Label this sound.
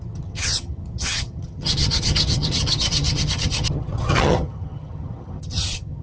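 rubbing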